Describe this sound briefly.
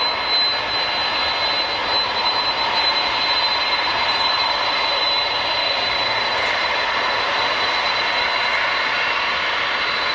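Boeing 747-400F freighter's four turbofan jet engines running steadily at low taxi power: a constant high whine over a broad rushing noise.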